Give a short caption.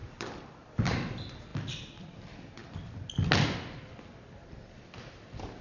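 Squash ball struck by rackets and hitting the court walls during a rally: a string of sharp cracks.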